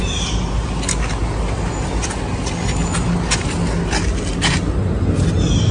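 Backyard ambience: birds chirping faintly over a steady low hum, with scattered sharp clicks and taps from setting glass mosaic tile and working a trowel in mastic.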